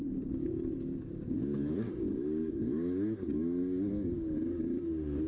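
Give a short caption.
Dirt bike engine running hard.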